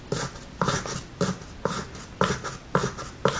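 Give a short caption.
A wooden stick pushing crushed dried oak leaves down through a plastic funnel into a glass jar.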